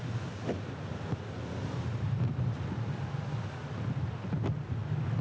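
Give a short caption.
Rough surf and boat wakes churning and breaking, with steady wind buffeting the microphone.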